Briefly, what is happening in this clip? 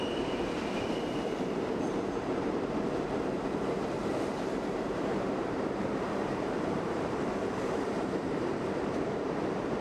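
Budd R32 subway train running along the platform track with a steady rumble of wheels on rail.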